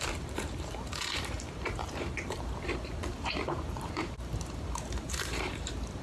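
Crisp fried taco shells crunching as they are bitten and chewed, with irregular crackly crunches throughout and the loudest bite about a second in.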